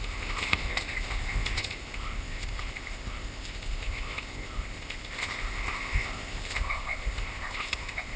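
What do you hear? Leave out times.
Kayak paddling on calm water: paddle strokes and water lapping at the hull, with small splashes and drips.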